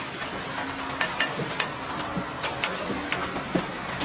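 Egg batter sizzling as it is ladled onto a hot flat iron griddle for omelettes, with repeated sharp clinks of a steel ladle against the steel mug and griddle.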